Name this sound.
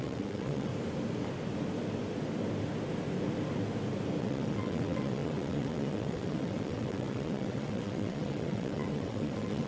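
background noise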